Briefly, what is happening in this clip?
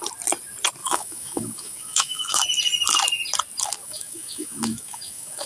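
Close-up eating of fried chicken leg and rice with the fingers: irregular wet chewing, smacking and crunching mouth clicks.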